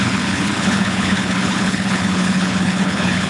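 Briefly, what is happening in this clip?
John Deere self-propelled forage harvester and the tractor running alongside it, diesel engines and chopping machinery running steadily while harvesting maize for silage.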